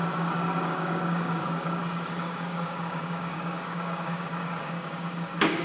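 Super Condor Typ 20 22 pillar drill running free with a steady hum from its electric motor and spindle drive. About five and a half seconds in, two sharp knocks come as the feed lever is let go and the quill springs back up.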